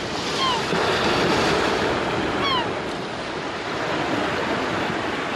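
Ocean surf washing steadily, with two short falling chirps about a half and two and a half seconds in.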